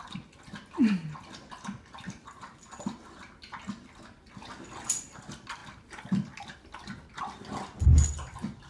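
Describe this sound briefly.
A pit bull lapping from its bowl: light, irregular wet clicks and slurps.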